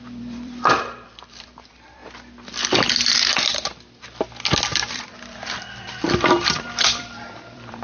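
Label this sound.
sledgehammer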